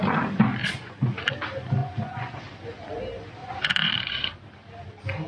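Indistinct talking, broken by a few sharp clicks, with a short high-pitched ringing or squeal about three and a half seconds in.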